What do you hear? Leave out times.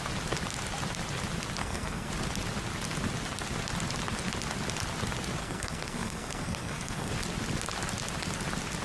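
Steady rain ambience with a fireplace crackling, irregular sharp pops scattered over the even patter.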